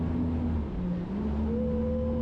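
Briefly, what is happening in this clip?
Jet ski engine running under throttle, its pitch rising and falling several times as the throttle is opened and eased, over a steady rush of wind and water noise.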